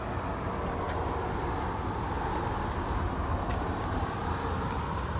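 Road traffic: a car passing on the street, its tyre and engine noise swelling and then fading over a steady low rumble.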